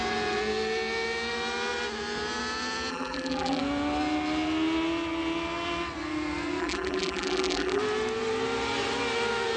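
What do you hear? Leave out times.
Mini sprint race cars running laps on a dirt oval, two or more engines heard together, their pitch rising and falling over and over as they accelerate and back off around the track.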